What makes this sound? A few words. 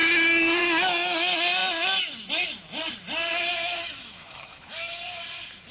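RC car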